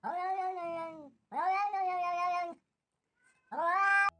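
A cat meowing loudly, three long drawn-out meows, the last one shorter and cut off abruptly. A brief, quieter falling whine follows near the end.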